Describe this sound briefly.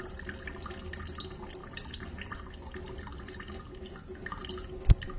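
Thin stream of water running from a kitchen tap into a sink, broken by irregular small splashes and clicks as a cat laps at the falling stream with its tongue. A few sharper clicks stand out here and there.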